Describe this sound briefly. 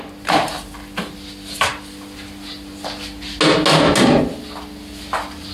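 Kitchen handling sounds: a few knocks and rustles as dough is slid onto a plastic-wrap-covered counter and a plate is carried off and set down.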